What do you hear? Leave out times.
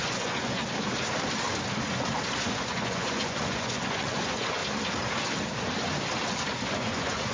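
Arjes Impaktor 250 shaft crusher running and breaking chunks of concrete between its toothed shafts: a loud, continuous crunching and cracking with many sharp knocks over a steady machine hum.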